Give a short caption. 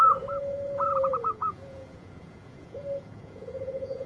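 Zebra dove (perkutut) cooing: a short lead note.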